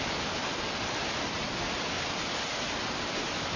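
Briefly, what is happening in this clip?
Ocean surf breaking and washing through the wooden pilings of a fishing pier: a steady, continuous rush of waves, with wind buffeting the microphone.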